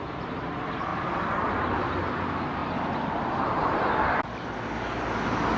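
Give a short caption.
Road traffic passing.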